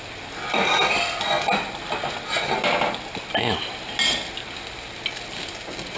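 Frying pan and spatula clattering as an omelette is folded and the pan is worked on a gas-stove grate: about five sharp knocks and scrapes of metal, the loudest about one and a half and three and a half seconds in.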